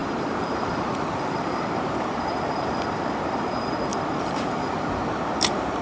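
Steady rushing outdoor background noise, with one sharp click about five and a half seconds in.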